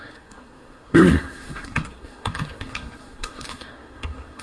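Typing on a computer keyboard: irregular key clicks over the last four seconds, as an address is entered into a form field. About a second in comes a brief, louder throat noise from the typist, the loudest sound here.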